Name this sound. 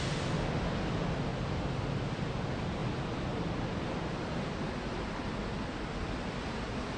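river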